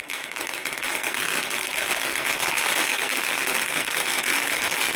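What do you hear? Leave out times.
Blistering Cactus fireworks fountain burning: a steady hiss.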